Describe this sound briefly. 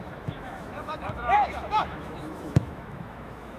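Footballers shouting and calling to one another across an outdoor pitch, in short overlapping cries. Now and then a sharp thud of a ball being kicked.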